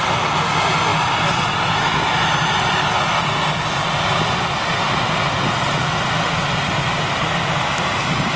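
Airbus A319 jet airliner's twin engines running during its landing rollout: a loud, steady engine noise that holds even throughout.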